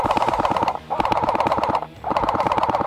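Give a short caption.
G&G MP5 airsoft electric gun (TGM Q6) firing on full auto in long bursts, a rapid, even clatter of shots.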